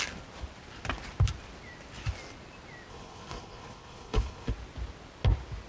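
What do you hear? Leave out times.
Split firewood being handled at a chopping block: a series of sharp wooden knocks as pieces are set down and knock together.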